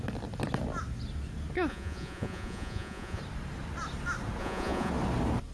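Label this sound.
crow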